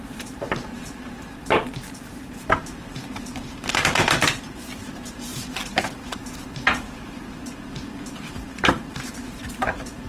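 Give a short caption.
A deck of cards being shuffled by hand before a card is drawn.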